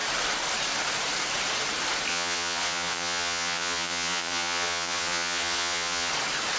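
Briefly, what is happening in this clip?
Steady rain falling, an even hiss that holds at one level without letting up.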